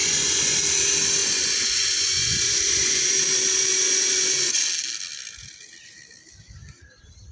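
Mini infrared RC toy helicopter's electric motors and coaxial rotor blades spinning up quickly to a steady high whine, held for about five seconds, then winding down as the throttle is cut.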